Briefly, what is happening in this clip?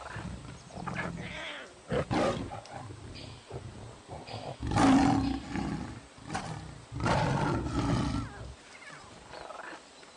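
Big cats roaring: a series of separate roars and calls.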